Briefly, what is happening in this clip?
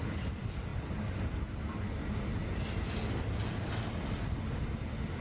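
Freight train of empty hopper wagons rolling past on curved track, a steady loud rumble of wheels on rail.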